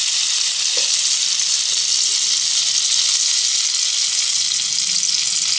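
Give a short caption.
Butter and olive oil sizzling in a hot metal kadhai.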